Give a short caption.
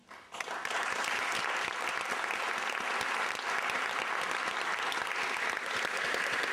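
The faint tail of a held final chord dies away.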